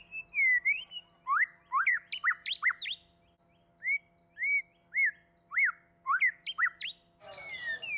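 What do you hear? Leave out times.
White-rumped shama singing: a varied string of clear whistled phrases and quick falling trills in short bursts with brief pauses between, over a faint steady hum.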